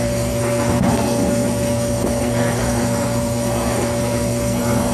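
Low, steady electrical hum with faint hiss, and a soft click about a second in.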